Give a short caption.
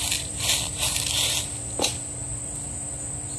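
Steady high-pitched chorus of insects.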